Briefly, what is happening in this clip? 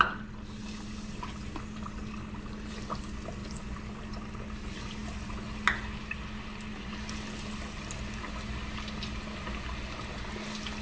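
Breaded whiting fillets bubbling and sizzling steadily in an electric deep fryer's oil, heated to 375°F, with a low steady hum underneath.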